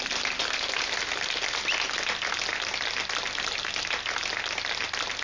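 Audience applauding between songs: a steady mass of hand claps.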